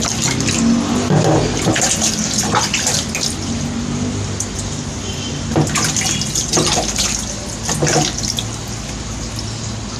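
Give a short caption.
Water poured from a plastic dipper over a wet cat in a tiled sink, splashing in irregular gushes again and again.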